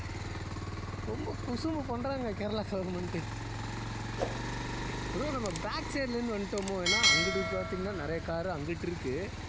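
Motorcycle engine running steadily at low riding speed, with a person talking over it. A brief ringing tone sounds about seven seconds in.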